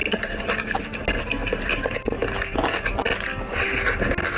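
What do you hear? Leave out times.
Close-up eating sounds: a person chewing mouthfuls of rice and curry with many small wet smacks and clicks, along with fingers squishing and mixing rice on a plate.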